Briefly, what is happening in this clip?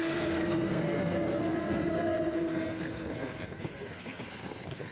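Heavy freight train of loaded open gondola wagons rolling past at speed, a continuous rumble and clatter of wheels over the rails.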